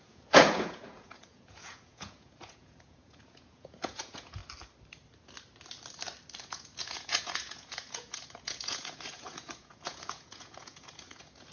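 Foil wrapper of a Bowman baseball card pack crinkling and tearing as it is worked open by hand, in scattered crackles that are thickest in the second half.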